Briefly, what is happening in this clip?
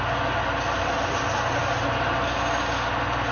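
Sandpaper pressed by hand against a spinning turned wooden piece on a lathe: a steady rasping hiss over the lathe motor's hum.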